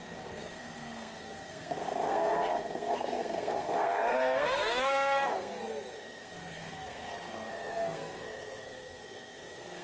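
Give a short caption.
A motor revving up and down several times.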